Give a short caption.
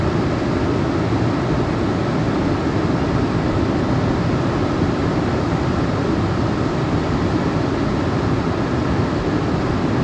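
Steady rushing of creek water, an even roar that does not change.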